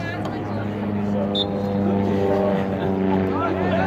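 Steady hum of a motor vehicle's engine, growing a little louder about a second in, with people's voices over it near the end.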